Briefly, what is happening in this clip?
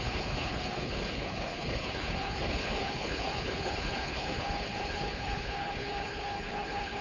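Motor and propeller of a radio-controlled model plane, heard from its onboard camera: a steady whine whose pitch steps down and up several times with the throttle, over a loud rush of wind on the microphone.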